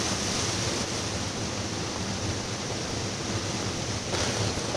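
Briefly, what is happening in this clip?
Steady hiss of background noise.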